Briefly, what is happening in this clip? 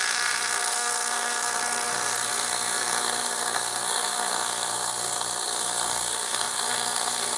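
AC TIG welding arc running a fusion bead, without filler rod, along 6061 aluminum plate.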